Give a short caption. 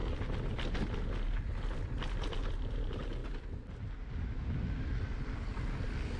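Wind buffeting the microphone of a camera riding on an electric mountain bike, with a steady deep rumble and many quick clicks and rattles from the bike and tyres on rough trail.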